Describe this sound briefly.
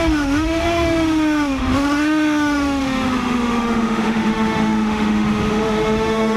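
Sport motorcycle engine heard from onboard at speed.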